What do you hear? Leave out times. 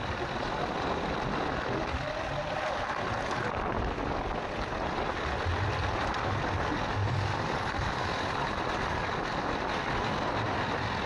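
Motorcycle running along a rough dirt and gravel road, its engine under a steady rush of riding noise.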